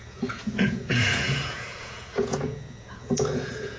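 Handling noise at a lectern microphone: a few scattered clicks and knocks, with a short rustle about a second in.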